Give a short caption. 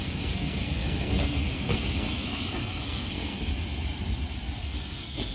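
Railway passenger coaches rolling past with a steady low rumble, and a few sharp clicks as the wheels cross rail joints.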